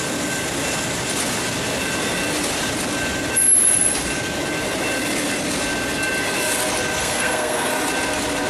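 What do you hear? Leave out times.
Freight train of autorack cars rolling past close by: a steady rumble and clatter of steel wheels on the rails, with a thin steady high squeal running through it.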